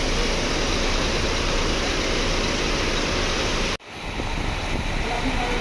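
Steady rushing rumble with no distinct tone or events. It cuts out abruptly about three and a half seconds in and builds back within a second.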